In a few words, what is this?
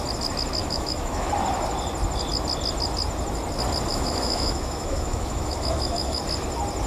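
insects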